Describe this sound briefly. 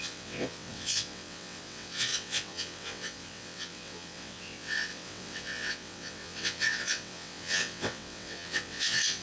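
Scattered sharp plastic clicks and light knocks from a multimeter's circuit board being handled and set into its plastic case. The clicks come irregularly.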